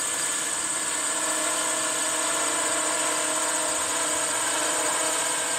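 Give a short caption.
Eye-Droid 6 hexacopter's motors and propellers humming steadily in hover-speed flight, growing slightly louder as it comes closer, with a steady high-pitched hiss over it.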